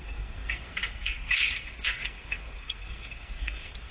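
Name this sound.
climbing gear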